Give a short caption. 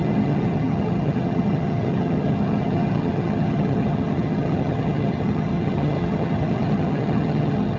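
Steady cabin noise of an Embraer E175 regional jet in flight: the rush of airflow and the hum of its General Electric CF34-8E turbofan engines, with a few steady whining tones running through it.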